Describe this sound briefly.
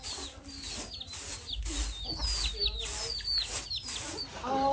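Chicks peeping over and over in short, high, falling chirps, with a hen clucking low beneath them.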